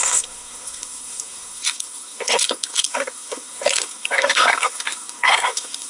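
Walnuts being picked out of a mesh net by gloved hands: scattered sharp clicks of nuts knocking together, with short bouts of rustling from the net, separated by brief pauses.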